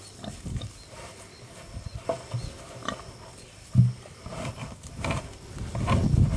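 Red Wattle sow grunting in short low grunts while feeding, the loudest about three and a half seconds in, with scattered clicks. A low rumble of thunder builds near the end.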